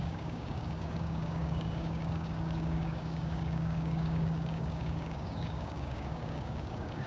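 A motor running with a steady low hum that fades out about two-thirds of the way through, over a steady background hiss.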